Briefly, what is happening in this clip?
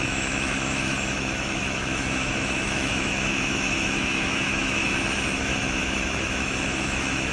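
Gyrocopter's Subaru EA-81 flat-four engine turning a Warp Drive propeller through an NSI gearbox.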